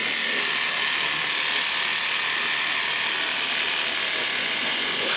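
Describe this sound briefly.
WORX Hydroshot cordless pressure washer running: a steady motor whine over the hiss of the water jet spraying into an engine bay.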